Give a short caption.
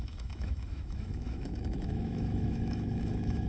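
Electric bow-mounted trolling motor running with a steady hum.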